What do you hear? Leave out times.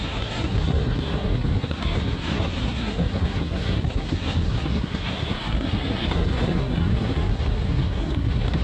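Steady rush of wind over the microphone of a motorcycle riding at about 75 km/h.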